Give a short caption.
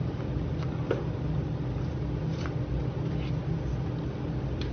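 A steady low hum, with scattered faint clicks of plastic-coated photocards being shuffled in the hands and laid down on a table.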